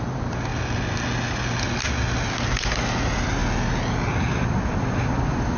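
A small butane pen torch hissing as its flame burns natural-fibre bristles out of a wooden brush block. There is a sharp crackle or click about two seconds in and another cluster just under a second later, over a steady low hum.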